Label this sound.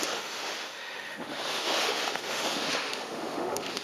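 skis on snow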